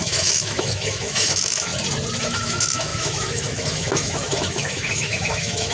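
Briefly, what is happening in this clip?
Low background noise with a few sharp small clicks as a battery cell and a small Bluetooth receiver are handled and hot-glued together.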